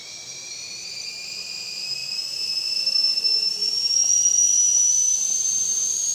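Stovetop kettle whistling: one whistle that climbs slowly and steadily in pitch and grows louder.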